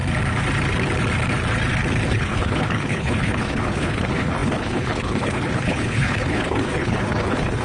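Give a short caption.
Tractor engine running steadily while the tractor drives, heard loud and close from the driver's seat.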